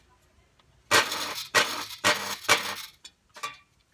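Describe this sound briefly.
Metal parts of a small geared-motor bracket clinking and knocking as they are handled and fitted.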